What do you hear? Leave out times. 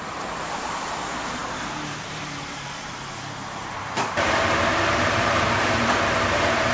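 Road traffic and street background noise.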